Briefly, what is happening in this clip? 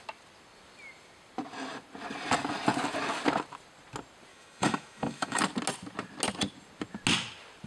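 Footsteps crunching in snow, with a series of knocks and scrapes as a chainsaw is lifted off a wooden stump and packed into a wooden carrying case.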